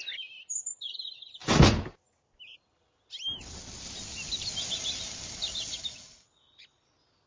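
Dry sand poured from a small metal bucket into a can-sized toy cement mixer drum, a steady hiss lasting about three seconds. About one and a half seconds in there is a single thunk as the mixer is set down, and bird chirps come and go.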